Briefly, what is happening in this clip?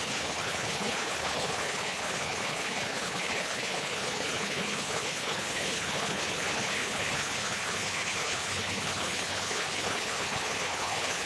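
Many electric model trains running at once, their wheels on the rails and motors making a steady rushing whir, with some low hum underneath.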